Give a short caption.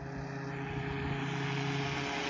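Wildsky Goat weight-shift trike's engine and propeller at takeoff power, growing louder as it rolls toward the listener and lifts off.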